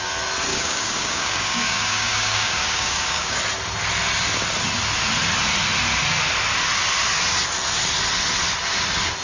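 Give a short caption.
Pressure washer spraying through a wheeled multi-jet undercarriage sprayer, water jets hissing against a pickup truck's underside.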